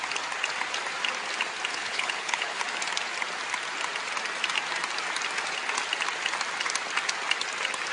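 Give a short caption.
Large opera-house audience applauding steadily, a dense patter of many hands clapping.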